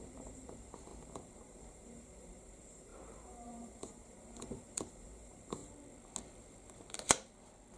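Clear stamp on an acrylic block being pressed onto card and then lifted, with quiet handling noise and scattered light clicks and taps of the acrylic block. The sharpest click comes about three-quarters of the way through, and two more come near the end.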